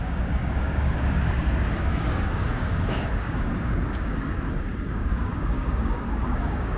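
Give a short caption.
Road traffic: a steady low rumble of passing cars.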